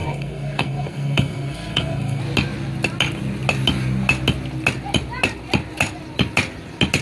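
Two hand hammers chipping old mortar off used fired-clay bricks: sharp, uneven knocks about two or three a second, from two people working at once.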